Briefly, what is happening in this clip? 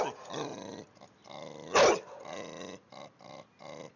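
A dog barking in short, loud, sharp barks at irregular intervals, often two or three in quick succession, with growling in between.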